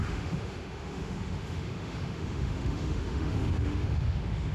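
Alsthom diesel locomotive approaching at a distance, a steady low rumble.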